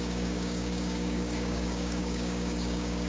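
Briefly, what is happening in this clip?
Aquarium filter running: water steadily splashing and trickling into the tank over a constant low motor hum.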